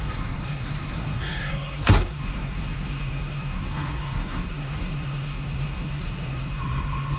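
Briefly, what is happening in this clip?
Heavy truck's diesel engine running steadily at an even pitch.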